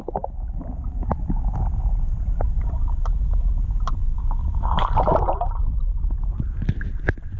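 A splash as the camera goes under the water, then the muffled low rumble of water against the submerged camera housing, with small knocks and a gurgle of bubbles about four and a half seconds in. It cuts off suddenly near the end.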